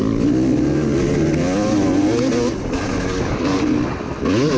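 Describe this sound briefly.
Motocross dirt bike engine revving up and falling back over and over as it is ridden hard around a dirt track, with rough wind noise on the helmet-camera microphone.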